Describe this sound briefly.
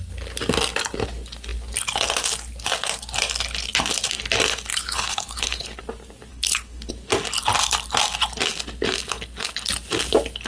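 Crunching and chewing of candy-coated macarons on sticks: the thin hard sugar-syrup tanghulu shell cracks between the teeth in dense sharp crackles.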